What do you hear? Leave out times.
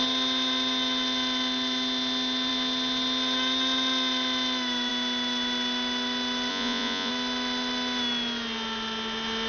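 RC plane's electric motor and propeller, heard from a camera on board.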